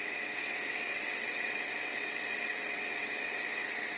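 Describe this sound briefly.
Steady chorus of night insects: crickets trilling continuously in several overlapping high pitches.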